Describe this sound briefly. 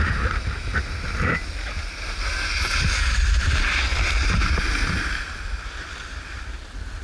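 Snowboard sliding and scraping over packed snow, with wind rumbling on a GoPro microphone in its housing.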